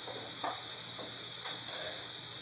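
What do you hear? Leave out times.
Pressure cooker on a gas stove hissing steadily as it vents steam while the potatoes cook.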